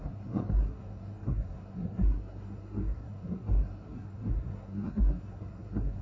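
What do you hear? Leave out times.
Car windshield wipers sweeping at a steady pace.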